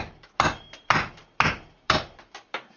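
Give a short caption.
Hatchet chopping into a small wooden block on a chopping stump, rough-hewing a carving blank. A few light taps come first.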